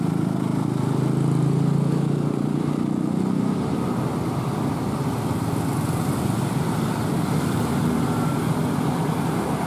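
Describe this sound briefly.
Passing road traffic: a tour bus's engine and several motorcycles and scooters going by close, running steadily.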